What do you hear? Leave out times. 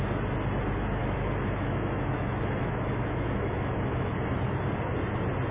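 A loud, steady engine drone with an even rushing noise over it, unchanging throughout.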